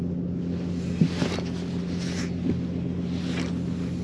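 Bow-mounted electric trolling motor humming steadily, with three short hissing swishes about a second apart.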